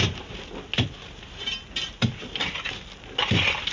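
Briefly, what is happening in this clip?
Long iron crowbars and a hoe striking and scraping into packed sand and gravel.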